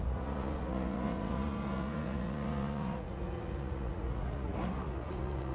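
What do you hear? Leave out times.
The 1975 Porsche 911 2.7 Carrera's air-cooled flat-six racing engine running hard at high revs.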